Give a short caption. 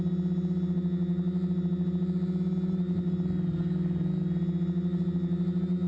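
Multirotor drone's electric motors and propellers buzzing loudly at a steady pitch, heard from a camera mounted on the drone. The pitch wavers slightly as the drone adjusts its position.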